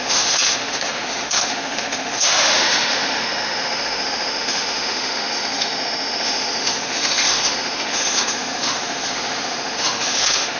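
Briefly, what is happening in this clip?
Automatic cold-forging hydraulic press line running, with a steady hum and a high whine.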